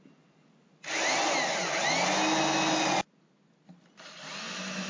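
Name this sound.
drill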